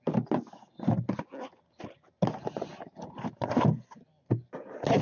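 Cardboard shipping box being opened by hand: a run of irregular scrapes, rips and knocks as the packing tape and flaps are worked at.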